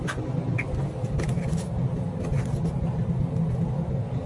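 A clear plastic measuring scoop dipping into a tub of laundry powder and being lifted out, giving a sharp click just after the start and a few faint ticks and scrapes over the next two seconds. A steady low hum runs underneath.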